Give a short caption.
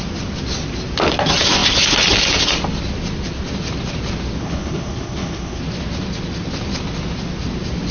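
A paintbrush scrubbing paint onto a small carved wooden figure.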